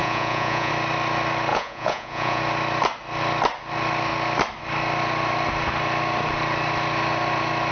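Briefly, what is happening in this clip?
A small engine running steadily at a constant speed.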